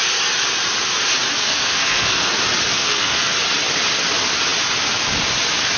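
Steam locomotive 60163 Tornado, a Peppercorn A1 Pacific, venting steam in a loud, steady hiss.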